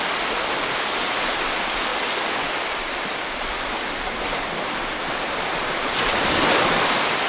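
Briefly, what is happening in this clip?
Small surf waves breaking and washing over shallow water at the shoreline, a steady rushing wash.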